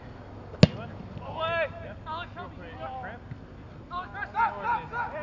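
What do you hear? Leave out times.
Soccer ball being kicked: a few sharp thuds.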